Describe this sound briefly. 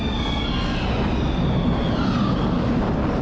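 Wind buffeting a GoPro's microphone as a steady low rumble.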